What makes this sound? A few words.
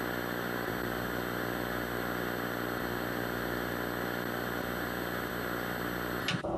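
electrical hum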